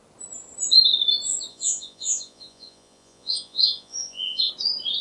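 A small songbird singing: quick, high chirps and trills in two phrases, the second starting about three and a half seconds in.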